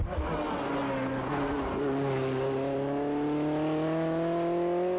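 Lancia 037 rally car's supercharged four-cylinder engine accelerating hard, its pitch climbing slowly and steadily through one long pull.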